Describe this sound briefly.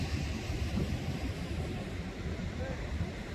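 Wind rumbling on the microphone over steady surf breaking on a sandy beach.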